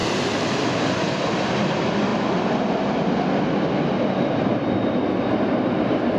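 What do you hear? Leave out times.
Airbus A330 twin-engine jet airliner on final approach passing low overhead.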